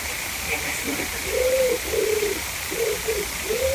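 A pigeon cooing faintly in a short run of soft, low coos from about a third of the way in.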